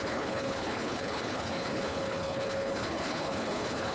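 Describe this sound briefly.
WAP-5 electric locomotive and its passenger coaches rolling slowly past on the track, a steady running noise with a steady whine through it, slowly fading as the locomotive draws away.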